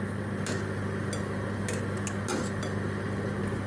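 A metal spoon clinking lightly against a stainless steel pot as dumplings are lowered into boiling water and nudged along the bottom: a few scattered taps, the sharpest about two and a half seconds in, over a steady low hum.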